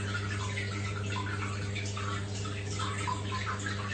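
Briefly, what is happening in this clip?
Aquarium water trickling and bubbling at the surface by the filter, with a steady low electric hum from the tank's pump underneath.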